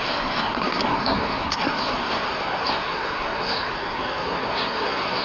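A compressed sleeping bag in a nylon stuff sack being handled: a few small clicks, then one sharp click a little under one and a half seconds in, like a plastic buckle on a compression strap, over steady outdoor ambience.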